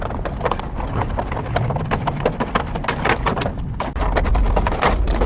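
Irregular clicks and small knocks of hands working wire connectors loose inside a toaster oven's sheet-metal housing, with two sharper clicks about two and a half and four and a half seconds in.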